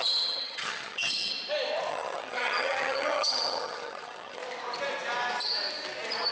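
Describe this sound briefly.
A basketball being dribbled on a hardwood gym floor, with sharp repeated bounces. Voices of players and spectators echo around the hall throughout.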